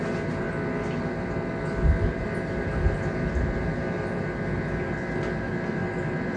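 Steady hum of reef aquarium pumps and equipment with running water, holding several steady tones, and a couple of low bumps about two and three seconds in.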